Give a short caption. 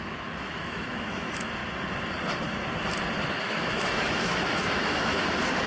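Passenger train hauled by an electric locomotive approaching and running past along the platform.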